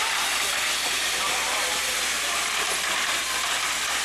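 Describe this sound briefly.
Sierra Railway No. 28, a 2-8-0 steam locomotive, hissing steam steadily.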